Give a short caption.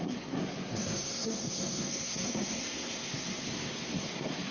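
Sri Lanka Railways Class S11 diesel multiple unit heard from inside the driver's cab, running steadily with its wheels clicking over rail joints at irregular intervals.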